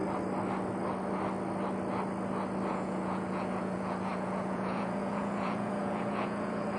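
Night-time outdoor ambience at the runway: a steady low hum with a chirping that repeats about three times a second.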